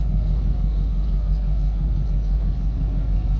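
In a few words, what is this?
engine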